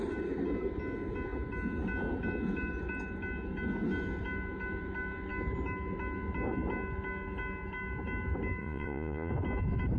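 Grade-crossing warning bell ringing steadily, a few strikes a second, over the low rumble of a passenger train moving away. The bell stops suddenly near the end.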